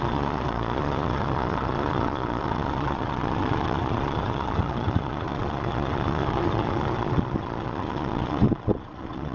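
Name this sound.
truck engine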